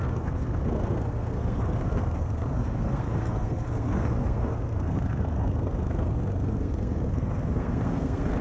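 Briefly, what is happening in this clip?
Adventure motorcycle engine running under way, its pitch rising a few times as the throttle opens, over steady wind and road noise while riding a rough dirt and cobblestone track.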